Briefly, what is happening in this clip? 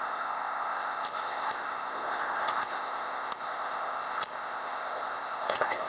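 Komatsu hydraulic excavator's diesel engine running steadily, with scattered sharp clicks and knocks.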